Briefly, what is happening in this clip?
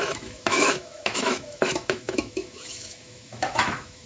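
Knife chopping onion on a plastic cutting board.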